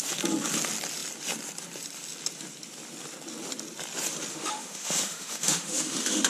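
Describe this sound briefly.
Flexible aluminium-foil ventilation duct and adhesive tape crinkling and crackling as hands wrap tape around the duct's joint on a spigot. There are irregular rustles and many small sharp clicks.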